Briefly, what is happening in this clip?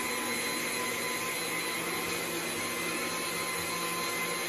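Countertop blender running steadily, its motor giving an even whine as it blends a jar of liquid cake batter.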